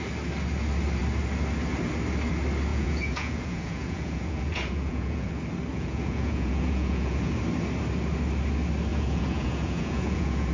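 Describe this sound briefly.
Speed-boat ferry's engines running with a loud, steady low drone, over the rushing water of the wake.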